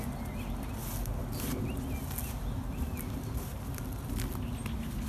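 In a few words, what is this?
footsteps, birds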